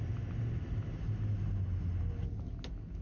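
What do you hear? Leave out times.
Steady low rumble of a vehicle driving on a snow-covered road, heard from inside the cab: engine and tyres on packed snow, with a few faint clicks.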